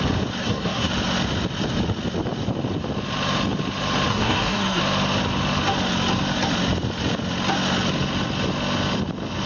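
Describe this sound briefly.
Bobcat CT122 compact tractor's diesel engine running steadily while the backhoe attachment is worked.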